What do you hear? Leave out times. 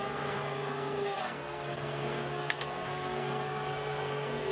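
Wheeled feller buncher running, its spinning disc saw head whining steadily over the diesel engine.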